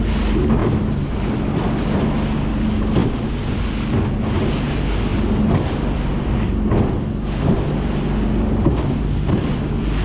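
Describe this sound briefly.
Outboard motor of a small rigid inflatable boat running steadily while pushing through choppy ocean swell, with strong wind buffeting the microphone and scattered short thuds as the hull hits the waves.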